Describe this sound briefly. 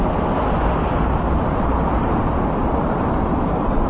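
Steady road traffic on a wide multi-lane city avenue: a continuous rush of tyres and engines from passing cars and vans.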